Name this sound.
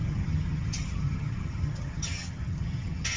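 spatula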